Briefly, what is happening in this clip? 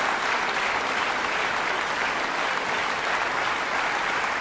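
Concert audience applauding, a dense, steady clapping for the pianist's bow.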